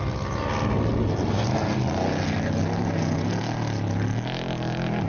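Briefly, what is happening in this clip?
Off-road desert race truck's engine running at high revs, its pitch rising and falling with the throttle as it drives past and away.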